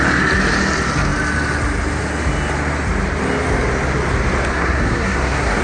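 Rush-hour road traffic on a wet street: a steady wash of passing car noise with a low engine hum.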